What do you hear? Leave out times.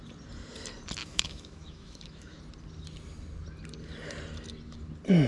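Small clicks and rustles of a hard jerkbait's treble hooks and tangled weed being handled while unhooking a pike.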